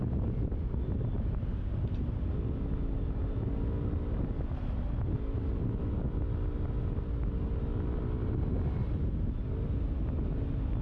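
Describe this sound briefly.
Yamaha NMAX single-cylinder scooter engine through a GP2 Villain aftermarket muffler, running on the road with its pitch rising and falling as the throttle opens and closes, under heavy wind noise on the microphone. The owner says this muffler has turned tinny ('tunog lata') and rattles, blaming its riveted internals.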